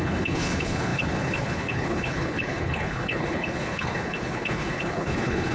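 Car cabin noise: a steady low engine-and-road rumble with a light, regular ticking, about three ticks a second, that stops about five seconds in. The rumble grows louder near the end as the car pulls away from the toll gate.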